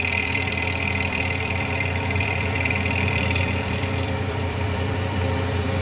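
Kearney & Trecker milling machine running, its end mill cutting the top edge of a cast aluminium intake manifold: a steady motor hum under a higher-pitched cutting noise. The cutting noise eases off about halfway through.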